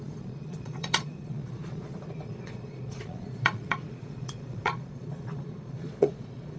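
Light clicks and clinks of a kitchen knife and steel kitchen scissors being handled and set down on a hard tabletop, about seven sharp ticks spread out, the sharpest about half a second in.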